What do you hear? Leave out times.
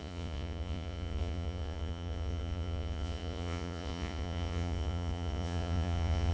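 Diesel-hauled passenger train pulling in alongside the platform.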